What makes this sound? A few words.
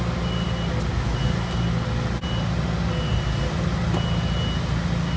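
reversing alarm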